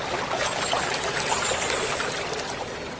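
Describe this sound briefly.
Steady rush of a small waterfall and stream running over rocks.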